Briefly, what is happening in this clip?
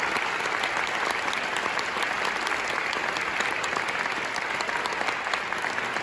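Theatre audience applauding steadily, a dense continuous patter of many hands clapping for the dancers' bows.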